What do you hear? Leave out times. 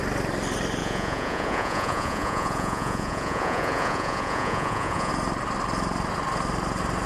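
Go-kart's small engine running hard, heard from on board, its pitch rising and falling repeatedly as the throttle comes on and off around the laps.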